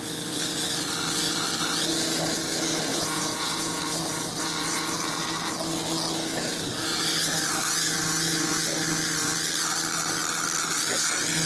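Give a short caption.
2000 W fiber laser cleaner stripping rust from a steel sign: a steady high hiss over a low hum as the galvo head sweeps the beam across the surface.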